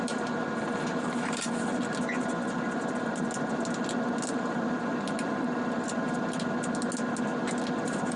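Scattered faint clicks and light scrapes of a small metal repair tool working among a tablet's internal parts, over a steady hum that cuts off suddenly near the end.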